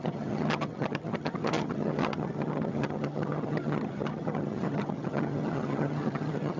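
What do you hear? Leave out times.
Wind buffeting the phone's microphone on the open deck of a fast-moving boat, in uneven gusts over the steady rush of the boat's engines and water.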